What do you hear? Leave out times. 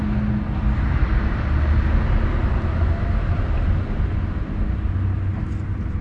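Steady low background rumble with a faint hiss and no distinct events.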